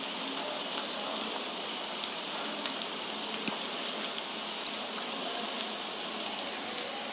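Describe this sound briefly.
Breaded vegetable cutlets shallow-frying in hot oil in a pan: a steady sizzle with scattered small pops and crackles.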